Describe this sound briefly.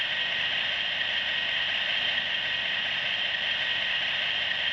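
Model trains running on the layout's track: a steady whirring rattle of small motors and wheels.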